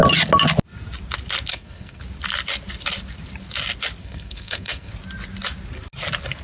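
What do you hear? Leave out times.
A metal spoon and wooden pestle working a chilli paste in a clay mortar.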